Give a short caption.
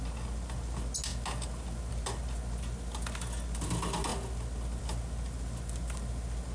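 Scattered, irregular light taps and clicks, a few at a time with gaps between, over a steady low hum.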